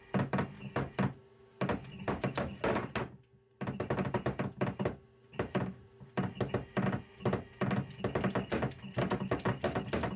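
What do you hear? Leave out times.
AC servo motor with a timing-belt pulley making quick short moves, each start and stop a sharp clunk, at a high acceleration setting.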